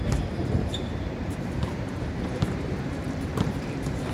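Basketball players running on an outdoor court: scattered footfalls and knocks about once a second, with a couple of brief shoe squeaks, over a steady low rumble.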